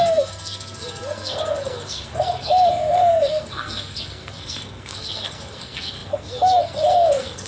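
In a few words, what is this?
dove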